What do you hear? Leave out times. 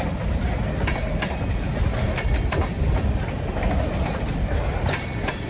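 Freight train's boxcars rolling past close by: a steady low rumble.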